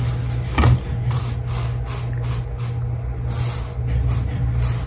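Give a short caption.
Rhinestones being swept across a rhinestone template with a stiff-bristled brush.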